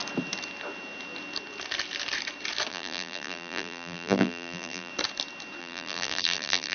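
Crinkling and tearing of a foil trading-card pack wrapper as it is opened, with cards handled in the hands. It comes in two spells of dense crackling, about one and a half to two and a half seconds in and again around six and a half seconds in.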